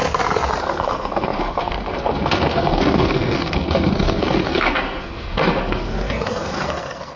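Skateboard wheels rolling over brick pavers with a steady rumble and several sharp clacks along the way. The sound cuts off suddenly near the end.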